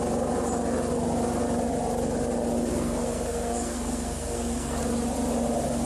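Steady droning hum of a motor or engine, made of several held tones, with a few faint high chirps now and then.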